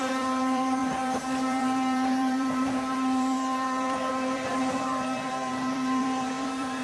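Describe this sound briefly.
Wooden axles of ox carts singing as the wheels turn: a continuous droning wail of several overlapping pitches, steady with small shifts in pitch.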